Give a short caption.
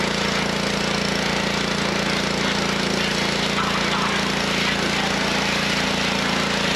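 Gas pressure washer's small engine running steadily, with the hiss of its high-pressure water jet spraying into a car's engine bay.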